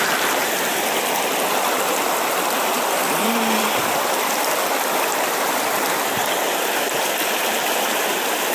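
River water flowing steadily over a rocky bed.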